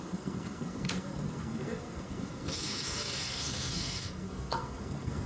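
One burst of pressurised spray hissing for about a second and a half, from brake-cleaner aerosol or a compressed-air blow gun. There is a sharp click about a second in and another just after the spray.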